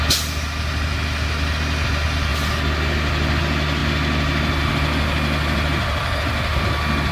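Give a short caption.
Automated side-loader garbage truck idling, its diesel engine giving a steady low hum under a high steady whine.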